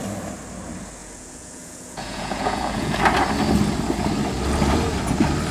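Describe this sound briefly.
A small 4WD SUV's engine working on an off-road track, its revs rising and falling over and over.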